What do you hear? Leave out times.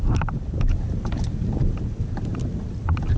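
Wind buffeting the camera microphone on a fishing kayak at sea, a dense uneven rumble, with irregular light knocks and clicks from water against the hull and the fish being handled.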